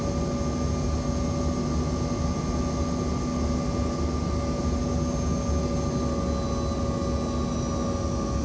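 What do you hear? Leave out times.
Regional jet cabin noise on final approach, heard from a window seat: a steady roar of engines and airflow with several steady whining tones over it.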